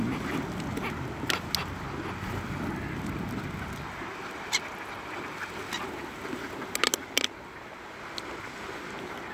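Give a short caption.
Outdoor ambience: a steady background rumble with scattered bird calls, ducks quacking among them, and a few sharp knocks.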